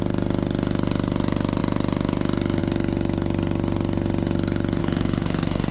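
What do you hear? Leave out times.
Engine of a motorized outrigger boat (bangka) running steadily under way.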